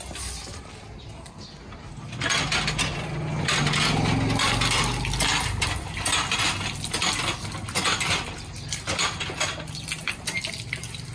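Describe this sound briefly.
Iron hand pump being worked, water gushing from the spout and splashing onto feet and wet concrete.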